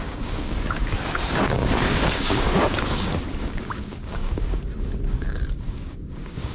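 Water splashing and sloshing close to the microphone, loudest about one to two and a half seconds in, over a steady rumble of wind on the microphone.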